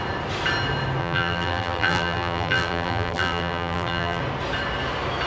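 Loaded coal train led by GE ES44AH diesel locomotives passing: a steady low locomotive engine hum, with a sharp metallic clack that rings briefly from the wheels about every two-thirds of a second.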